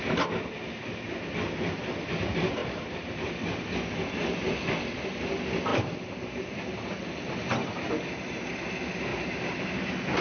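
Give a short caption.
Hitachi Zaxis 210F hydraulic excavator working as its bucket digs and scrapes soil: the diesel engine running steadily under load.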